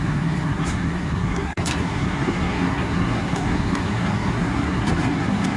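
Heavy diesel earthmoving machinery running steadily, with a few faint sharp clicks or clanks. The sound drops out for an instant just before one and a half seconds in.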